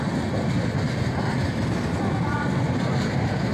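Passenger coaches of an express train rolling past at a platform as the train arrives: a steady, loud rumble and clatter of wheels on the rails.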